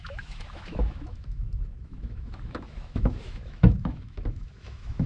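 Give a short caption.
Scattered light clicks and knocks of an angler handling rod, line and a freshly landed crappie on a fishing boat's deck.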